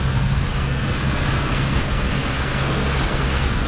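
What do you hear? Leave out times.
Boat engine running steadily while trolling, a low drone with a constant rushing noise over it.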